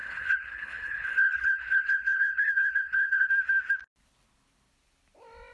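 A plastic pea whistle in a golden retriever's mouth, sounded by the dog's breath, gives a steady high note that turns into a fast trilling warble about a second in, then stops abruptly. Near the end a cat gives one short meow.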